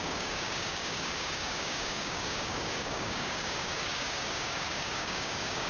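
A pack of dirt-track racing motorcycles at full throttle away from the start, so loud that the recording overloads into a steady, harsh, hiss-like roar with no single engine note.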